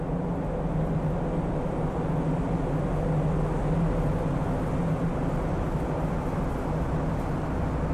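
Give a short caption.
Steady, loud drone of a car ferry's machinery heard on its enclosed vehicle deck: a low rumble with a few steady hum tones.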